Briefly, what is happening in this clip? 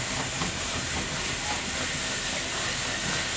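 Crushed ice rushing down a plastic chute into a fishing boat's ice hold: a steady hissing rush with a low rumble and scattered clatter of ice pieces.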